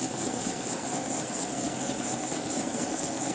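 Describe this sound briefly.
Printing press machinery running steadily, with a fast, even mechanical clatter.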